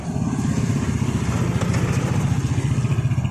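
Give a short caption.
Small motorcycle engine running at low speed with a fast, even putter while it tows a two-wheeled cargo trailer.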